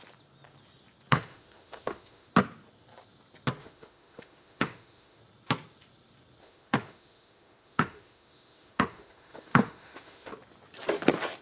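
Basketball dribbled on an asphalt driveway, bouncing about once a second, then a flurry of quicker bounces near the end.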